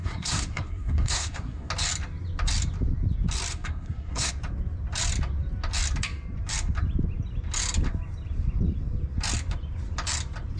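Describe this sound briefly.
Hand ratchet wrench clicking as it turns a bolt on a sway bar bracket.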